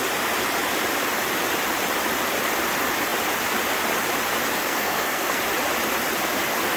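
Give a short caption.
Small waterfall spilling over stepped rock ledges.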